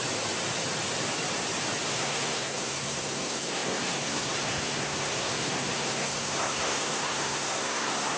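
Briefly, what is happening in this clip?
Steady rushing hiss of air from a glass bottle forming line, even and unbroken, with no rhythm or clatter standing out.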